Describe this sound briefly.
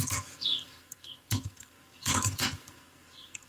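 Typing on a computer keyboard: quick bursts of key clicks separated by short pauses.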